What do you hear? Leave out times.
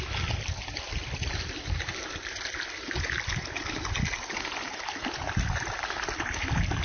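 Shallow stream of water trickling and running over rocks and through grass, a steady watery rush.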